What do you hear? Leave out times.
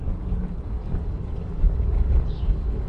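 Wind rumbling over a bicycle-mounted camera's microphone, mixed with the rolling rumble and rattle of the bike's tyres on a paved footpath.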